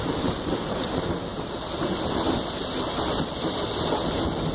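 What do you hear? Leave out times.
Steady rain during a thunderstorm.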